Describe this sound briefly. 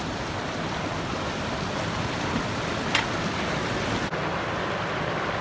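Shallow creek water running over rocks, a steady rushing hiss.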